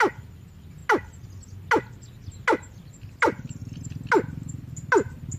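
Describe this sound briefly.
A recorded 'ayam tembaga' lure call played through a horn loudspeaker from a bird-trapping amplifier.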